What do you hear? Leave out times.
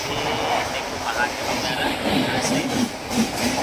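Running noise of a passenger train heard from inside the coach: a steady rumble and rattle of the wheels on the rails.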